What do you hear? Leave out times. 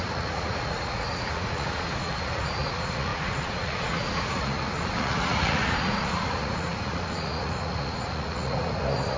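CVSR FPA-4 diesel passenger train rolling slowly along the track: the locomotive's engine rumbles low and steady under the running noise of the wheels.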